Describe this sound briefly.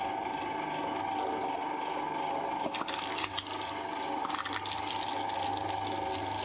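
Twin-shaft shredder running with a steady gear whine and a low hum as its toothed cutters turn.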